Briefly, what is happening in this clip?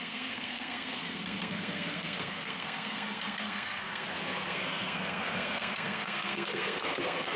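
An OO gauge model green diesel multiple unit running on model track: a steady motor and wheel running noise with clicking over the rail joints.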